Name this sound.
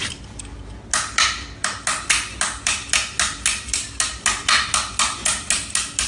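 wrench tapping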